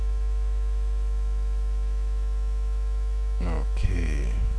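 Steady low electrical hum, like mains hum on the recording, with a brief wordless murmur of a man's voice about three and a half seconds in.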